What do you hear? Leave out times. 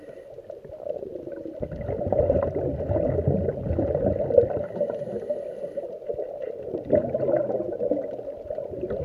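Scuba regulator breathing with exhaled bubbles, muffled through an action camera's waterproof housing underwater.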